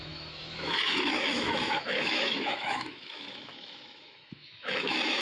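The MGM lion roaring twice: a long roar starting about half a second in and lasting about two seconds, then a second, shorter roar near the end.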